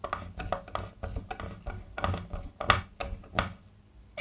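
Irregular light clicks and knocks, roughly a dozen and a half over about four seconds, then one more near the end. These are the small handling sounds of the restored bell's wooden case and metal fittings.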